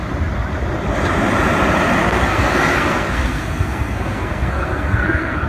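Outdoor wind buffeting the microphone in uneven low rumbles over a steady rushing noise, with no distinct events.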